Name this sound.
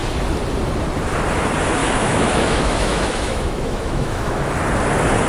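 ocean waves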